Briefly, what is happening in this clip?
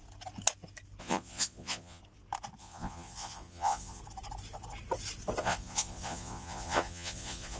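Scattered clicks, taps and rattles of the plastic case of a handheld locator being handled and opened.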